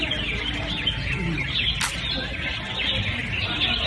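Many small birds chirping all at once in a busy, continuous twittering over a low background rumble, with a single sharp click about two seconds in.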